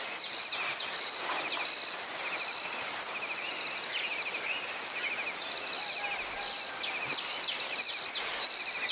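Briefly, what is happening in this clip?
A steady, pulsing chorus of insects with birds chirping repeatedly over it, in a natural dawn ambience.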